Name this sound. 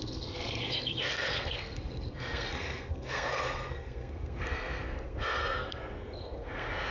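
breathing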